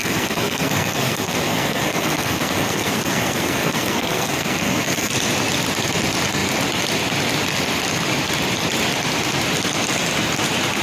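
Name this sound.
rain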